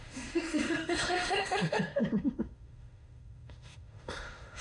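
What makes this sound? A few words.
static noise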